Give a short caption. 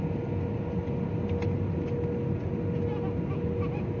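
Steady cabin noise of a Super Air Jet airliner descending to land: the jet engines and airflow make an even low rumble with a steady whine on top.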